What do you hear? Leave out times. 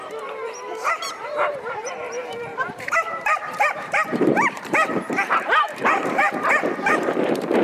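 A black-and-tan terrier barking over and over in short barks, demanding a ball held up out of its reach, with people talking in the background.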